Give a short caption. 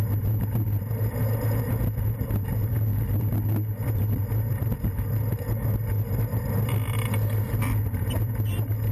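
Steady muffled rumble of wind and road vibration on a handlebar-mounted GoPro camera as a bicycle rides along a city street in traffic.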